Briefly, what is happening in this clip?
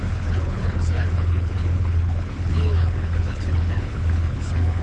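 A motorboat's engine running steadily under way, a constant low drone, with wind buffeting the microphone.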